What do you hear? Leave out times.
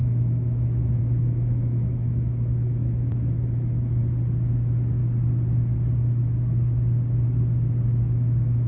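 A steady low hum.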